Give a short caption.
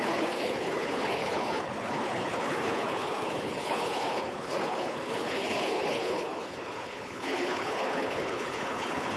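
A 111Ed electric locomotive passing at speed with a steady whine.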